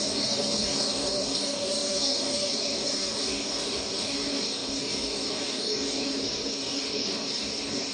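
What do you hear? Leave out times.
Steady mechanical rumble of recorded vehicle or engine noise with a few held low tones, played as a performance soundtrack and slowly fading out.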